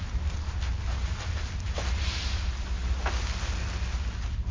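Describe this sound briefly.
Steady low rumble of a ship's engines heard inside a cabin, with a few faint soft clicks.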